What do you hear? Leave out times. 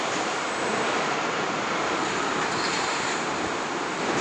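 Steady, loud machinery noise of a car-body stamping plant's press and conveyor lines, an even roar with a few faint clicks over it.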